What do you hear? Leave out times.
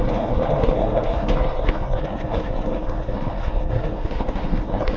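Outdoor city street noise with passing traffic, a steady low rumble and many small clicks throughout.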